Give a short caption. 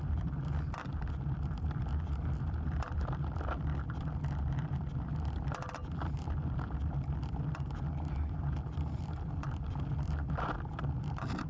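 A road bike rolling over asphalt, heard through a camera mounted low beside the wheel: a steady, deep rumble of wind and road noise on the microphone, broken by frequent small knocks and rattles from bumps in the surface.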